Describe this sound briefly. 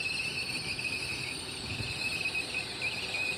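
Great Western Railway Class 800 train moving along the platform, its running gear giving a high, wavering squeal over a low rumble.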